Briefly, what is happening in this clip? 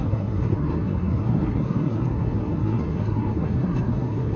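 Steady cabin noise inside a Boeing 737-8 MAX airliner in descent: a low rumble of engines and airflow.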